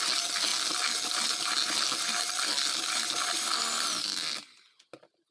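Electric hand mixer running, its beaters creaming sugar and margarine in a plastic bowl with a steady whine; it stops about four seconds in, followed by a couple of faint knocks.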